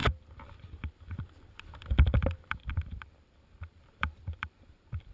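Burton snowboard scraping and crunching over snow in irregular bursts as the rider gets moving, the loudest about two seconds in, with many short knocks and rubs on the body-mounted camera.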